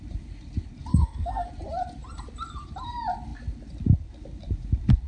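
Young Australian Shepherd puppies play-fighting: a quick string of short, high yips and whines starting about a second in and lasting about two seconds, with a few sharp thumps.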